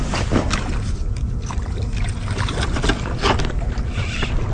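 Wind buffeting a body-worn camera microphone as a low, steady rumble, with scattered short clicks and scuffs from handling the fishing rod and spinning reel.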